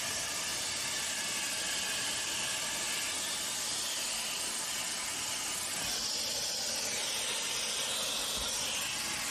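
Shark Airstyler's curling barrel blowing a steady hiss of rushing air while it winds and dries a section of wet hair; it gets a little louder from about six to eight and a half seconds in.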